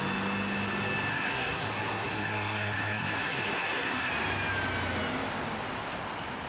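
City transit bus pulling away up the street, its engine drone and a high steady whine carrying under general car traffic, with cars passing close by; the sound slowly gets quieter over the last couple of seconds.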